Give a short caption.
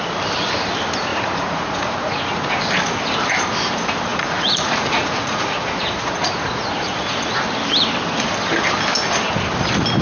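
Two small dogs, a Yorkshire terrier and a white curly-coated dog, play-fighting: paws scuffling and claws clicking on grit and paving, with a few low, faint growls.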